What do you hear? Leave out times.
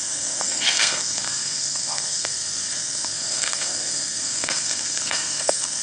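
A steady high-pitched insect chorus, like crickets, runs underneath. Over it come a few sharp light clicks.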